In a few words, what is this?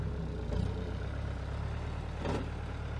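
forklift engine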